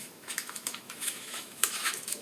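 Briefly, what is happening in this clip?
Paper being handled and worked.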